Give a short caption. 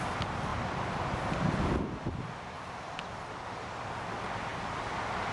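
Wind rumbling on the microphone over a steady outdoor hiss, with no speech.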